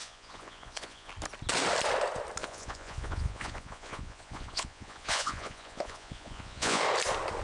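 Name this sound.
shotgun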